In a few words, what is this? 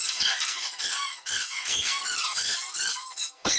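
squeaky toy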